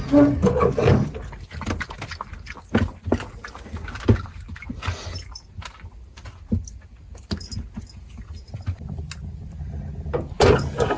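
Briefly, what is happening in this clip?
Puppies chewing and eating from a food bowl, with small clicks and crackles from a wood-burning stove fire.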